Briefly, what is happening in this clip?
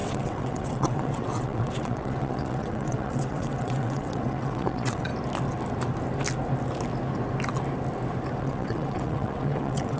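Close-miked chewing of stewed chicken.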